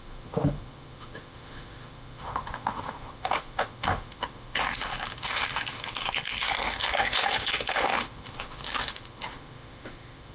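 A Match Attax card packet being torn open, its wrapper crackling in a dense run of about three and a half seconds, after a couple of knocks of handling on the table.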